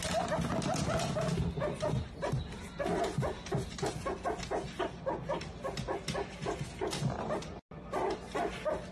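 A small pet mammal giving a rapid string of short, high squeaky chirps and whimpers, several a second, with a brief break about eight seconds in.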